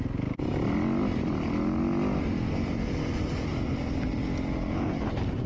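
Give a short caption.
Dirt bike engine revving up and falling back again and again as it is ridden along a rough dirt trail.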